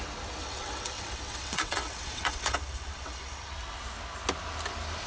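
A few sharp plastic clicks as a CB radio and its handset are handled, the loudest about one and a half seconds in, over a steady low rumble inside a truck cab.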